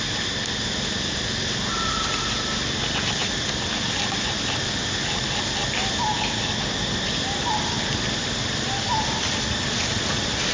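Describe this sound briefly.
Steady insect chorus that holds the same pitches throughout.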